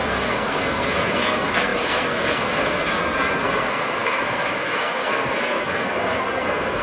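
Freight train of tank cars rolling away along the track: a steady clatter of wheels and wagons on the rails.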